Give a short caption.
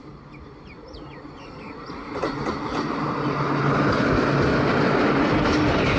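Indian Railways WAG-5 electric locomotives approaching and passing close by.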